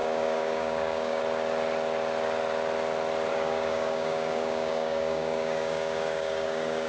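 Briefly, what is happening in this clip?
Machine running steadily at constant speed, a loud drone that holds one pitch with several overtones.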